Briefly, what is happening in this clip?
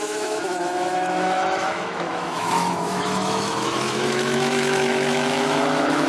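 GT3 race cars accelerating past one after another. Each engine's pitch climbs steeply and drops back at every upshift through the gears.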